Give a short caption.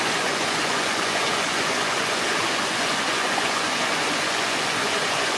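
Shallow forest stream flowing over rocks: a steady, unbroken rush of water, bright and hissy, with little deep rumble.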